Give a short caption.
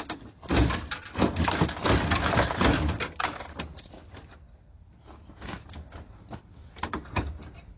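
The plastic front grille of a crash-damaged 2007 Chevrolet Impala being wrenched and pried out by hand: irregular plastic clicks, knocks and clunks as it resists.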